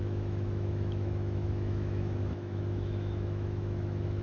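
Steady electrical hum with a faint hiss, holding even throughout.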